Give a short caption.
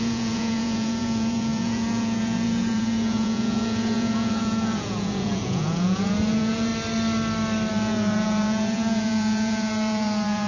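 Two-stroke gas chainsaw running at high revs as it carves into a log.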